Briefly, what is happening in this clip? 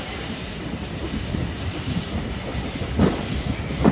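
Riding in a carriage behind two steam locomotives: wheels clacking over rail joints and the running noise growing louder as the train gathers speed.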